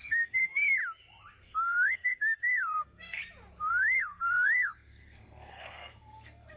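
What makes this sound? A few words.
whistling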